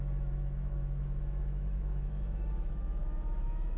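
Hydrostatic compact tractor's engine running under drive, heard from inside the enclosed cab, with the linked-pedal system bringing the engine speed up as the drive pedal is pressed. The pitch rises slightly near the end.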